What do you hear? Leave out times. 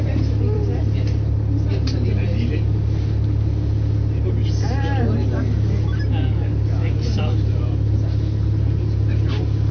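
A steady low drone runs throughout, with quiet, indistinct voices talking briefly a few times.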